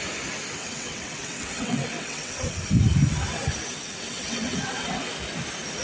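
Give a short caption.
Automatic engine-oil bottle filling and capping line running.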